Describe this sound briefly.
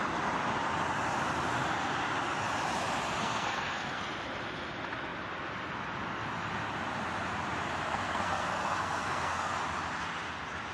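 Airbus A319's twin CFM56 turbofan engines passing low overhead on final approach.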